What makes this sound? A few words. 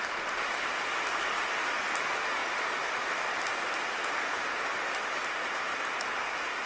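applause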